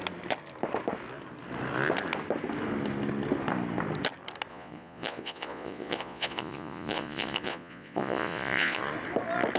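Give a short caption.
Paintball game in progress.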